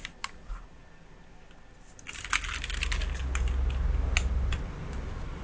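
A Nayeon TKL mechanical keyboard with GMK Dolch keycaps, lightly lubed Zaku switches and a polypropylene plate, being typed on. A few single keystrokes come first, then a quick flurry of keystrokes from about two seconds in, thinning to separate strokes near the end.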